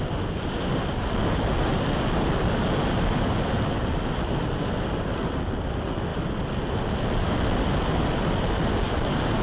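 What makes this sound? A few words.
wind noise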